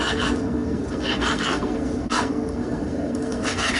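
Small knife cutting through sliced ham onto a wooden cutting board: faint short scraping strokes in a few clusters, over a steady low hum.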